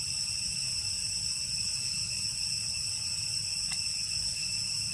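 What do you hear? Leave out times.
Steady insect chorus: several high, unbroken tones held constant, over a low steady rumble.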